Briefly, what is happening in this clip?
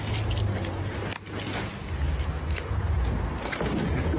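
Steady low rumble of street traffic on a handheld phone microphone, with scattered clicks of handling noise.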